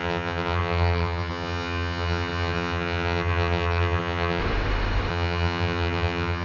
台北市中山區晴光里 - Construction site sounds
Construction site sounds, Traffic Sound, Motorcycle Sound, Pedestrian, Clammy cloudy, Binaural recordings, Zoom H4n+ Soundman OKM II
Taipei City, Taiwan